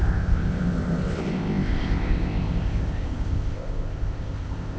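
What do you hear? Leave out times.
Road traffic on a city street: a steady low rumble with a motor vehicle's engine note that holds.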